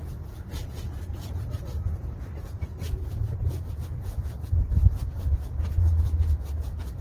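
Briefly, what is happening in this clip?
A leaf rake dragged through dry fallen leaves and grass in repeated strokes: a running series of crackling scrapes.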